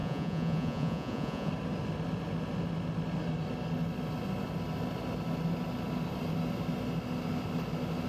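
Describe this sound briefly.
2015 Caterpillar 416F backhoe loader's diesel engine running steadily at raised speed.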